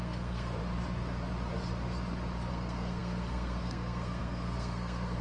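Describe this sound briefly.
Steady low hum of a JR East HB-E300 series hybrid diesel railcar standing still, its diesel generator engine idling, heard from inside the car, with a few faint clicks.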